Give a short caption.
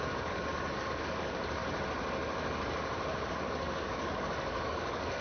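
Kirloskar KCX3 reciprocating ammonia refrigeration compressor running steadily on its V-belt drive: an even, unbroken machine noise with a few steady tones through it.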